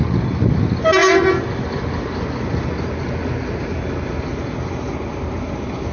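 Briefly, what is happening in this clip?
Steady road and traffic noise from vehicles running.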